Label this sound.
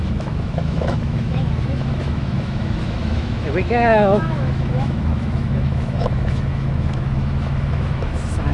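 traffic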